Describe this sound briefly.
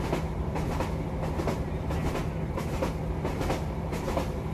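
Diesel multiple unit train running at speed, heard from inside the carriage.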